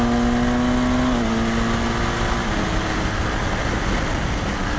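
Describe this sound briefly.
BMW R 1250 GS Adventure's 1254 cc boxer-twin engine pulling along at highway speed under heavy wind rush.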